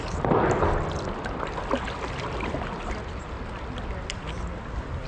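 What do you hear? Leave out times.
Water splashing and dripping around a sea kayak.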